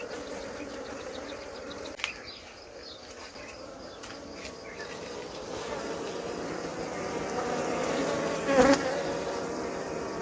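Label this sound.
honeybees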